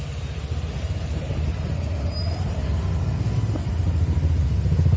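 Wind buffeting a phone microphone as a low, steady rumble, with road and engine noise from a motorbike ridden through traffic, growing a little louder near the end.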